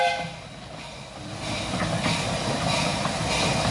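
A short steam whistle blast from the 12¼-inch gauge miniature steam locomotive Mad Bess at the start, then the running noise of the locomotive and its carriages on the track, growing louder as the train approaches.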